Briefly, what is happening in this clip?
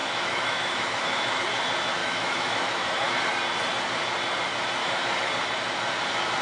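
JR Shikoku KiHa 32 diesel railcar stopping.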